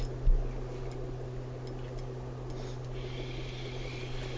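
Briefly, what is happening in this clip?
Boat motor running with a steady low hum.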